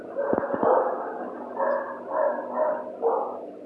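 A dog in a kennel giving a run of short barks, about two a second, in the second half, after two sharp clicks about half a second in.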